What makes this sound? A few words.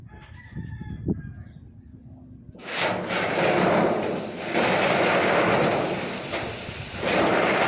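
metal roofing sheet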